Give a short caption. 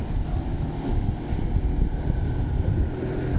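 Boat motor running steadily, with wind buffeting the microphone.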